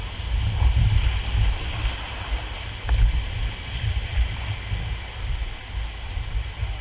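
Rushing river rapids around an inflatable paddle raft, a steady wash of whitewater with an uneven low rumble that swells and fades.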